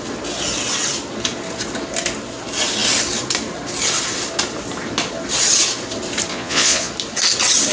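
Paper label being peeled and torn off a cardboard tube of refrigerated biscuit dough, in a series of rasping tears and rustles, several a few seconds apart.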